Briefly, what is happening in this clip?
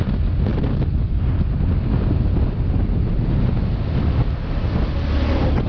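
Motorcycle engine running under way, its hum shifting in pitch a few times, with heavy wind rushing over the microphone.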